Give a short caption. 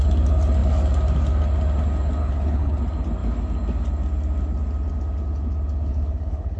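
Locomotive-hauled passenger train pulling slowly out past the platform: coach wheels clacking over rail joints.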